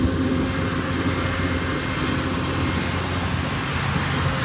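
Stretch SUV limousine's engine idling steadily: a low rumble with a constant hum above it.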